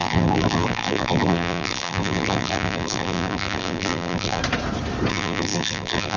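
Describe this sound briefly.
Hammer striking red-hot steel on a steel anvil while forging an axe head.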